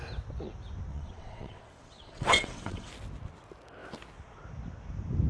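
A golf driver striking a teed-up ball: one sharp click with a short metallic ring about two seconds in, over faint low outdoor background noise.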